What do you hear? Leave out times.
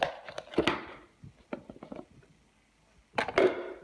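Slightly sticky butter slime being squished, poked and folded by hand, giving irregular sharp pops, clicks and squelches.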